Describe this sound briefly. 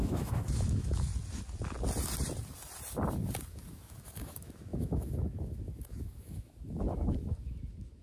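Wind buffeting the microphone in gusts.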